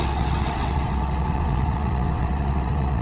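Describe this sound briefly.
Heavy diesel engine of earthmoving machinery running steadily at an even pitch.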